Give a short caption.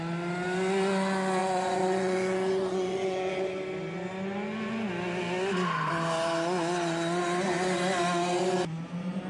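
Racing karts' Rotax DD2 125cc two-stroke engines, one or more at a time, screaming past, the pitch climbing and dropping over and over with throttle and braking through the corners.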